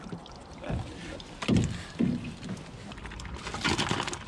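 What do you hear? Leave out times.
Crayfish traps being handled in a small boat.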